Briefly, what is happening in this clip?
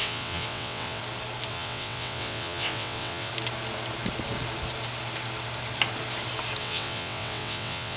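Spotted skunk shuffling in the dry hay of its carrier: scattered small crackles and clicks over a steady low hum.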